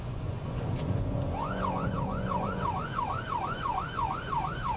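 A car-mounted siren comes on about one and a half seconds in and sounds a fast yelp, rising and falling about three times a second, over the car's steady engine and road noise. It is the signal for the car ahead to pull over.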